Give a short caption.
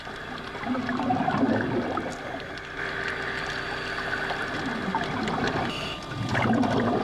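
Underwater sound of scuba divers breathing through their regulators.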